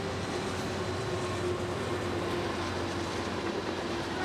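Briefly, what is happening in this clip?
Diesel freight locomotive horn: a long blast.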